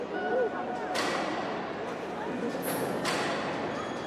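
Crowd of spectators chattering in a large hall, with a few sharp clicks about a second in and twice near three seconds.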